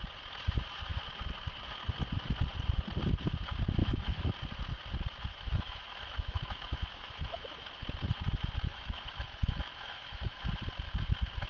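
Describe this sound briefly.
Continuous rushing noise of a burst water main jetting water high into the air, with irregular low rumbling.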